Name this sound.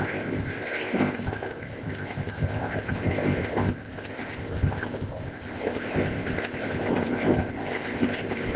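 water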